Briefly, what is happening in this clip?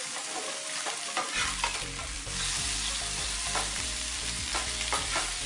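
Small whole chuna fish sizzling steadily as they shallow-fry in oil in a flat pan, with a spatula scraping the pan and turning them again and again.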